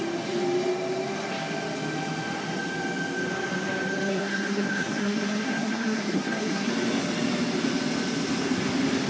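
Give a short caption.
Sydney Trains Tangara double-deck electric train pulling away.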